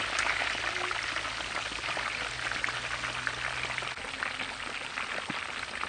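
Slabs of pork belly deep-frying in a wok of hot oil: a steady, dense sizzle full of small crackles and pops.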